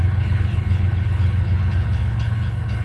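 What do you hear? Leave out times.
Diesel freight locomotive running with a steady low engine drone.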